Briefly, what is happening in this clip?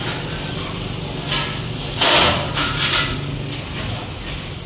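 Paint roller on an extension pole rolling paint across a plastered ceiling, making swishing strokes.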